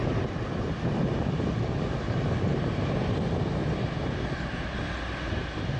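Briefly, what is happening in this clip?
Boeing 777-300ER's twin GE90 jet engines at taxi power.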